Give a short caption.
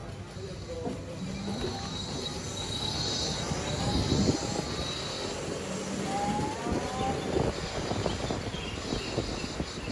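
Riding noise from an electric-converted vintage Vespa scooter: steady wind and road rumble with no engine beat, plus a few short squeaks.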